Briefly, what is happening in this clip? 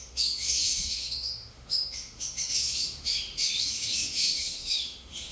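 A flock of Fischer's and masked lovebirds chattering.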